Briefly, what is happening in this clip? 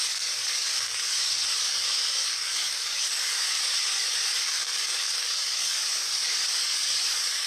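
Raw minced chicken frying in oil with browned onions, sizzling steadily in the pan as it is stirred with a spatula.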